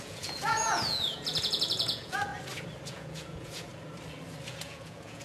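A small songbird singing: a clear high whistle falling in pitch about half a second in, followed by a fast, even trill. Two short lower calls come around it, over a low steady hum.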